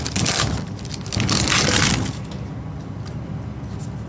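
Crinkling and rustling of baseball card packs and cards being handled, for about two seconds, followed by a few faint ticks.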